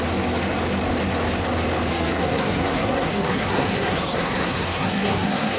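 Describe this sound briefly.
The Botchan train's diesel-powered replica steam locomotive and its passenger car running along street tram tracks, a steady engine hum under the noise of the wheels on the rails.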